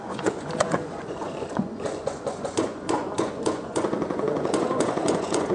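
Airsoft gunfire: a string of sharp, irregular clicks and snaps, some coming in quick runs.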